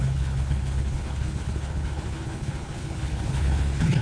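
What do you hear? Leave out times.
CAT 307E2 mini excavator's diesel engine running steadily, with a few sharp knocks spread through.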